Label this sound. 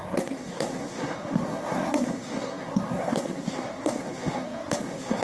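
fireworks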